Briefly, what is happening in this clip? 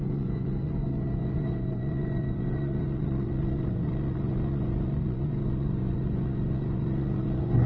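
Motorcycle engine running steadily at cruising speed on the open road, with tyre and wind noise under it.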